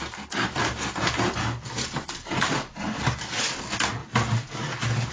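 Knife cutting through the thin plastic of a large water jug: a quick, irregular run of scrapes and crackles as the blade works along the plastic.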